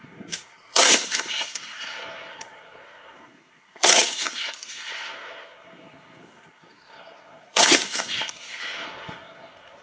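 An AR-15 rifle fired three single, deliberately spaced shots, about three to four seconds apart, the first about half a second in; each crack is followed by an echo fading out over a second or so.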